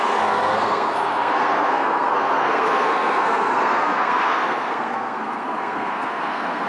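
Traffic passing on a highway: a steady rush of tyre and engine noise that eases off about five seconds in.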